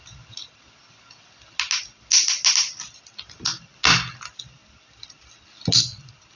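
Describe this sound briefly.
Hands handling a small clear plastic journal and its paper inserts: scattered sharp clicks and taps of plastic with short bits of paper rustling.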